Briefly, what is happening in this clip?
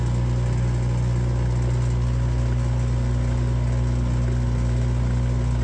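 A boat's engine running steadily under way, holding one constant speed with a deep, even drone.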